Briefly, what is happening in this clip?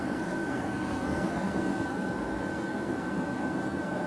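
Steady cabin noise of a Boeing 767-300ER in cruise: an even rush of engine and airflow noise with a constant high-pitched whine running through it.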